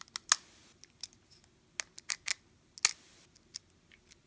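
Small precision screwdriver turning the 4-40 screws that hold a cooling fan to a metal case lid: scattered sharp clicks and light scrapes of the tip in the screw heads, the loudest about three seconds in.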